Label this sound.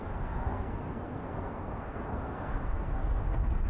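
jet engine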